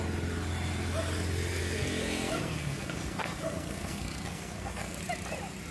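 A motorcycle engine running as it passes close by on the road, fading out about two and a half seconds in. A sharp click follows about a second later.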